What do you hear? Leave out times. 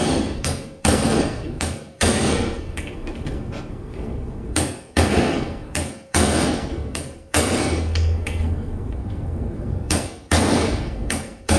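Hammer blows on a hand impact driver (shock driver) to break loose the T40 Torx bolts on a ZF5HP24 transmission case.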